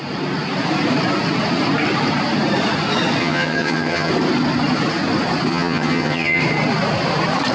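Steady outdoor background hiss, with one short falling squeak about six seconds in.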